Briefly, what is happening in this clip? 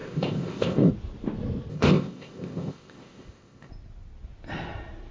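Knocks and clunks of things being handled in a wooden desk drawer: a string of light knocks.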